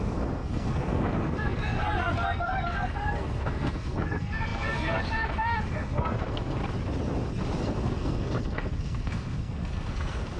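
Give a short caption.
Wind rushing over a chest-mounted action camera's microphone as a mountain bike descends a dirt trail at race speed, with the bike rattling over the ground.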